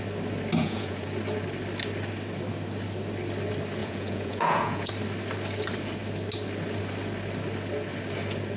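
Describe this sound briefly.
Glass jars and bottles clinking and knocking on the door shelves of an open fridge as food is taken out and put back.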